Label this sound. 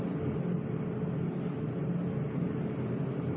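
machinery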